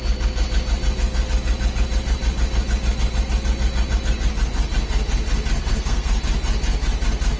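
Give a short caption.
Carry deck crane's engine idling steadily.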